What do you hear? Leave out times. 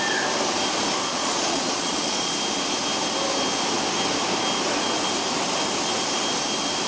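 Steady, loud rushing hiss of a paint spray booth as a robot spray-paints a trailer body, with a thin high whistle running through it.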